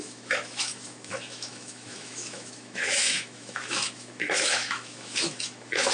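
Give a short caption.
Bare hands kneading raw minced meat for lula kebab in a plastic bowl.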